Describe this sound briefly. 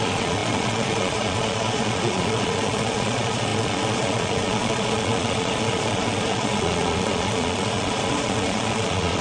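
Belt grinder running with a steel kitchen-knife blade pressed against the abrasive belt: a dense grinding hiss over a steady motor hum.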